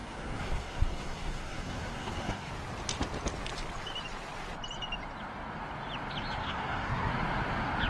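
Steady outdoor hiss from the nest's open-air recording, with a few faint, short, high bird peeps in the middle and later part.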